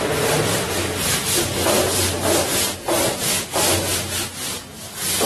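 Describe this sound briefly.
Whiteboard eraser wiping marker off a whiteboard in repeated back-and-forth rubbing strokes.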